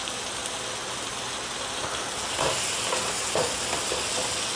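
Onion and tomato masala base frying in oil in a pan over raised heat: steady sizzling, with two short clicks of the stirring utensil a little past halfway. The tomato is cooking down into the onion base.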